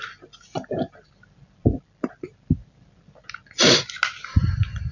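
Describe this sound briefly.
Scattered metal clicks and knocks from a KJ Works KP02 Sig Sauer P229 gas blowback airsoft pistol being handled.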